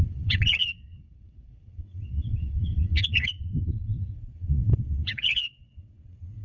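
Sooty-headed bulbul giving four short, chirpy call phrases about two to three seconds apart, over a loud low rumble.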